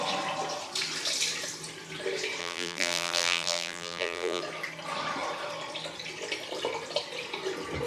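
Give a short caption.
Cold water running from a tap into a bathroom sink while handfuls are splashed onto the face in irregular surges: the cold rinse that ends a wet shave.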